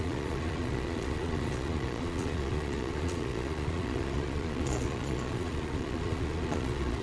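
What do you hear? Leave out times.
A steady low mechanical hum, like a fan running, with a few faint clicks.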